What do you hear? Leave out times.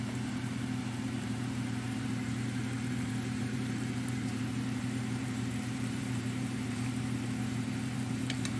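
Steady low machine hum, with faint sizzling from a pan of simmering chicken liver adobo and a few light taps of a wooden spoon against the pan.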